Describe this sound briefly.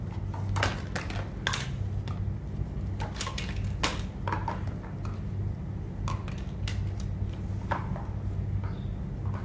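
Plastic toy dishes and play food clicking and clattering in scattered light knocks as they are picked up and set down, over a low steady hum.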